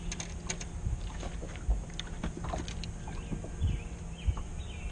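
Scattered clicks, knocks and a few dull thumps of a bass being handled and unhooked on a bass boat's deck, over a low rumble of wind on the microphone.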